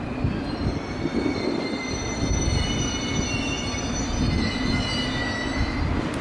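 Train wheels squealing against the rails: several high, steady screeching tones come in about half a second in and fade out near the end, over the low rumble of the moving train.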